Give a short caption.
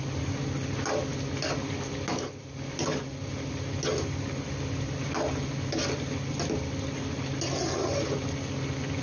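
A long metal spoon stirring squid adobo in a frying pan, clinking and scraping against the pan at irregular intervals over the steady simmer of the sauce.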